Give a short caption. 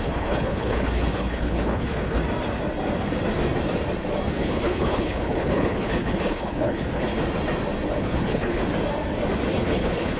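Coal cars of a unit freight train rolling past close by: a steady rumble and clatter of steel wheels on the rails.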